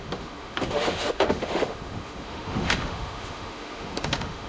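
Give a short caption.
Hockey stick and puck on plastic dryland tiles: the puck sliding and rattling over the tiles in recurring stretches of scraping, with many sharp clacks of the stick blade on the puck and the tiles.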